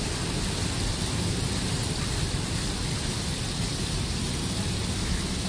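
Small fountain jets splashing steadily back into a shallow stone-lined pool.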